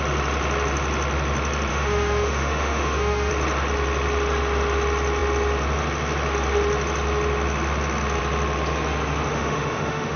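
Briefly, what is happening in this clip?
Caterpillar 320 hydraulic excavator's diesel engine running steadily while the bucket digs into soil.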